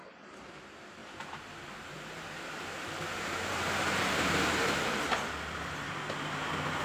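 A motor vehicle engine grows louder over about four seconds and then holds steady, with a light click or two.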